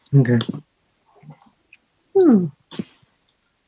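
Speech only: a spoken 'okay', then a falling 'hmm' about halfway through, with a couple of faint clicks near the end.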